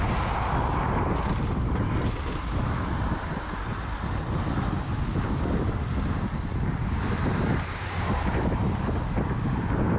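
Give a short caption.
Steady traffic and road noise with a low rumble of wind on the microphone, heard from a bicycle riding through city streets.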